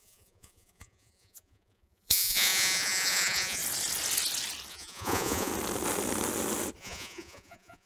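A can of Guinness Draught pulled open: light handling clicks, then a sharp crack of the ring tab about two seconds in, followed by a long hiss of gas rushing out of the nitrogen-widget can, which dips and swells again before stopping abruptly.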